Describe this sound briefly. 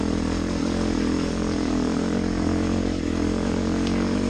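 Motorcycle engine running steadily.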